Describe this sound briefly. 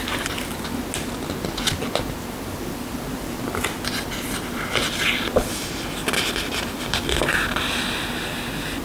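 Sticker-sheet packaging crinkling and rustling as the sheets are unwrapped and handled.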